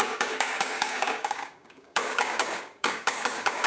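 Clear plastic chocolate mold, turned upside down, being knocked rapidly against the worktop to release the frozen chocolates. It comes as quick clattering taps, about seven a second, in three runs with short pauses about two and three seconds in.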